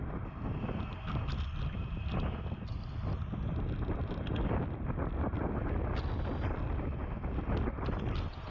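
Wind buffeting the microphone of a bike-mounted action camera at racing speed: a steady low rumble, with scattered clicks and knocks through it.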